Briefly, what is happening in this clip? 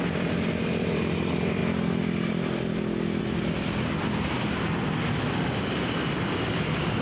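An engine running steadily.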